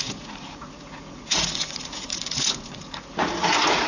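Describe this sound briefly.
A kitchen knife cuts tomatoes on a wooden cutting board, making irregular sharp knocks of the blade against the wood.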